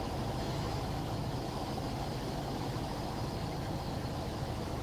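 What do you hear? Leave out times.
Single-engine piston propeller plane's engine and propeller running steadily, heard from inside the cockpit on a landing approach, with a steady drone throughout.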